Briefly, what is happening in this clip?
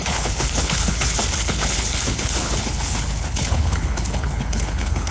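A ridden horse's hooves beating steadily on arena sand at a brisk gait, a continuous run of quick hoofbeats over a low steady rumble.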